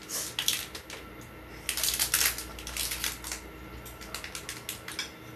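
A balut (boiled fertilised duck egg) having its shell cracked and picked off by hand: a string of small, irregular crackles and clicks.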